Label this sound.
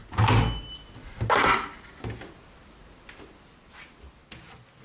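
washing machine door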